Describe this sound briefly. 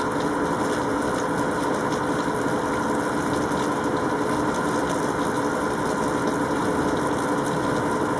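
Steady machine hum: a constant drone with several held tones over a noisy hiss, unchanging throughout.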